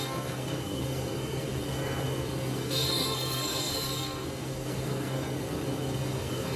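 Four-head CNC router for finishing wooden table and chair legs, running with its spindles cutting. A steady machine hum with a higher hissing cutting noise that swells about every four seconds.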